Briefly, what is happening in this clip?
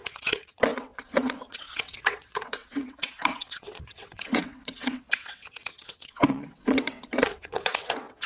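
Close-miked eating: a mouth biting and chewing food, with a dense, irregular run of wet crunches and crackles.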